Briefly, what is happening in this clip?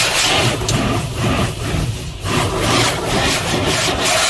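Automatic car wash tunnel heard from inside the car.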